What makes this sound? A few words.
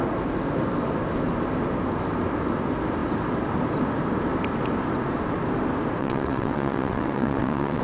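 car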